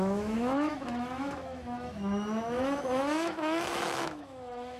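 Car engine revving hard during a burnout, its pitch rising and falling again and again. A short burst of loud hiss comes about three and a half seconds in.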